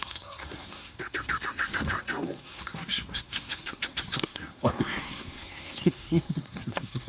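Chinese Crested Powder Puff puppies play-wrestling on a wooden deck: rapid runs of clicking and scuffling, densest in the first half, with a few short puppy vocal sounds in the second half.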